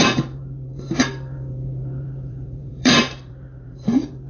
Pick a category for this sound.
Sound effects > Objects / House appliances